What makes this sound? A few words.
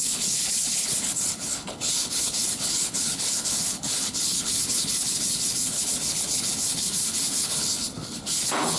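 orbital sander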